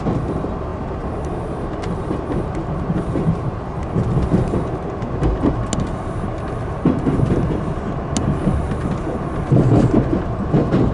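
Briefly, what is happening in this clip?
A train running along the line.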